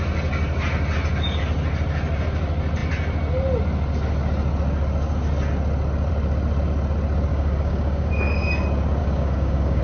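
Bobcat skid steer loaders' diesel engines running steadily, a low even drone, with a few brief faint squeaks and ticks over it.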